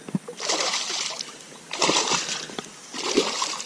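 A hooked zander splashing at the water's surface close to the bank: three splashes about a second apart.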